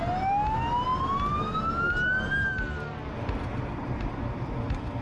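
Ambulance siren in a slow wail, one rising sweep of about two and a half seconds that cuts off suddenly, over a low rumble of road and engine noise that continues alone afterwards.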